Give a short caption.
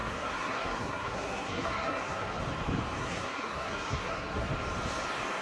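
British Airways Boeing 787's Rolls-Royce Trent 1000 jet engines running loud as the airliner rolls along the runway: a steady roar with a steady whine on top.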